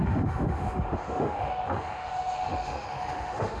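Outdoor background noise: a faint steady drone, with an irregular low rumble on the microphone.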